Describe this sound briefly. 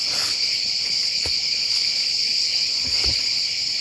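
Steady high drone of forest insects, with a few faint ticks and footfalls.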